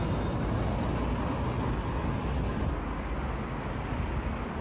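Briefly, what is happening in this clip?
City street ambience: steady traffic noise.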